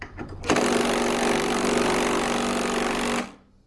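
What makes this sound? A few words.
power driver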